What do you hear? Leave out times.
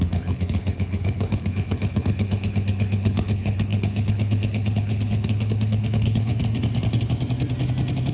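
Diesel semi-truck engine at full load pulling a weight-transfer sled, loud and continuous.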